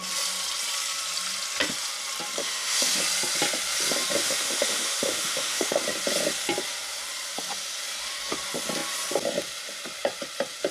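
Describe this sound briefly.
Onions, tomatoes and carrots sizzling as they fry in a small pan, with a spoon clicking and scraping against the pan as they are stirred.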